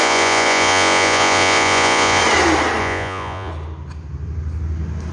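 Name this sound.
pressure washer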